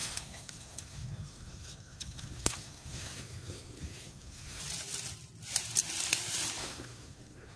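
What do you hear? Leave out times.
Leaves and grass rustling as someone pushes slowly through dense undergrowth on foot, swelling and fading with the movement.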